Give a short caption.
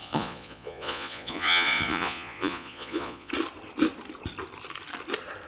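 Close-miked eating of crispy fried chicken drumsticks: a steady run of crunching bites, chewing and mouth sounds.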